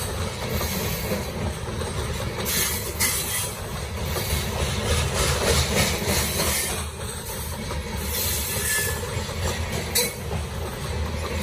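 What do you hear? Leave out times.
Freight train of covered hopper cars rolling past close by: a steady, loud rumble of steel wheels on rail, with scattered clicks and clacks as the wheels pass over the track.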